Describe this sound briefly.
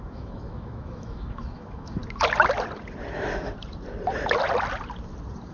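A swimmer's strokes stirring the water right at the microphone.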